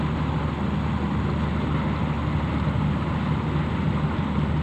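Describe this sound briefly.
Steady drone of a motor running at constant speed: a low hum under an even hiss.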